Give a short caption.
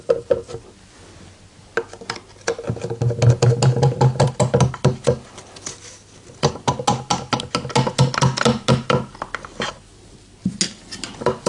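A flat-bladed screwdriver prying and tapping at the edge of a motorcycle engine's alloy side cover, with scattered metallic clicks and knocks and several bursts of rapid tapping as the bolted-free cover is worked loose from the crankcase.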